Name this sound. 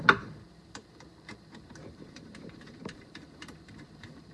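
screwdriver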